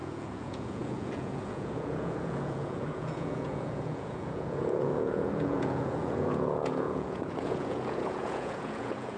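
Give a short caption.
Steam tug underway at low speed: a rushing wash of water with gusts of wind on the microphone and a few light clicks.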